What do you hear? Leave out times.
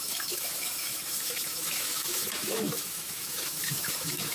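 Tap water running into a stainless-steel food-processor bowl in a metal sink while a dish brush scrubs it, with frequent knocks and scrapes of the brush and bowl against the metal.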